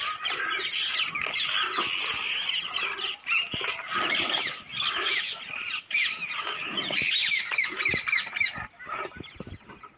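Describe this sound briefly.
Rhythmic squirts of milk hitting a steel pail as a water buffalo is hand-milked, in a farmyard with birds calling and chirping throughout.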